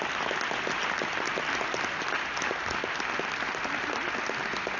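Audience in a packed auditorium applauding: steady, dense clapping from many hands.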